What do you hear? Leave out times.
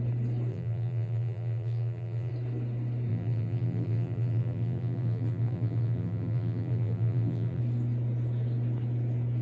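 Steady low electrical hum from running aquarium equipment.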